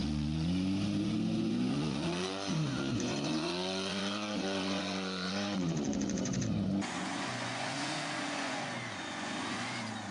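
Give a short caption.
Off-road trial 4x4 engines revving up and down under load as the vehicles climb and crawl through the course.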